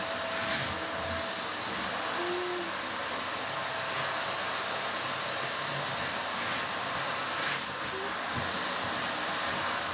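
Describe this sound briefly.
Steady, loud rushing noise of running machinery, like a blower, with a faint steady whine through it.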